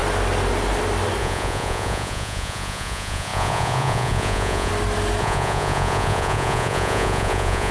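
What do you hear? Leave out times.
Automatic deodorant-stick assembly machine running: the steady low hum and buzz of its vibratory bowl feeders, with the clatter of parts and mechanism over it.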